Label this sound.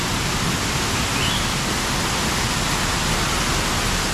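rushing noise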